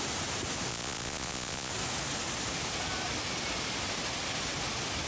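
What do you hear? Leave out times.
Large waterfall swollen with flood water, rushing over rock ledges as a steady hiss of white water with no let-up.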